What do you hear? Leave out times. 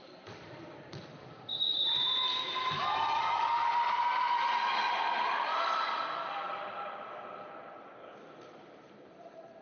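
Girls' volleyball match in a large sports hall.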